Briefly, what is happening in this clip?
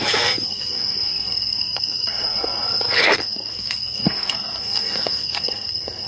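Night insects chirping in a steady high drone.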